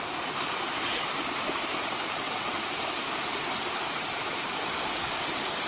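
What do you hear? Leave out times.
Mountain stream cascading over rocks in small falls: steady running and splashing water close by.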